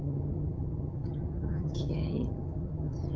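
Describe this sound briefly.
Steady low rumble of a car's engine and tyres, heard from inside the cabin while driving slowly.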